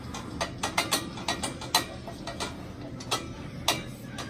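Cable machine clicking and clinking during overhead cable curls: the metal clip and bar rattle on the cable with several sharp, irregular clicks a second, over a low steady hum.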